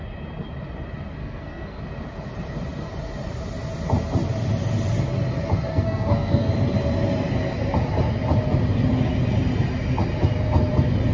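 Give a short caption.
SBB double-deck passenger train coming in along the platform.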